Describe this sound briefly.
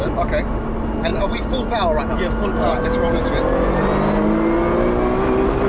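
Twin-turbo V6 of a 1576 bhp Nissan R35 GT-R under hard acceleration.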